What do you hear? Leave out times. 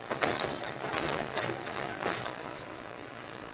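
Sóller electric tram rolling slowly along its track, its wheels clattering and knocking over rail joints.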